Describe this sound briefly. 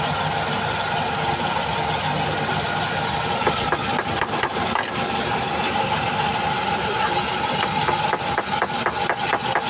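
A large disc grinding machine's motor runs with a steady hum.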